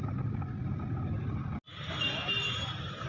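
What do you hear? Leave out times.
Steady engine and road rumble heard inside a moving passenger van.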